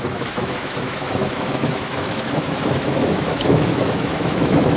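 Rain falling steadily during a thunderstorm, with thunder rumbling underneath that grows louder toward the end.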